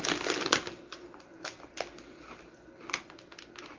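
A crinkly plastic snack bag being handled: a dense burst of crinkling in the first second, then a few scattered crackles.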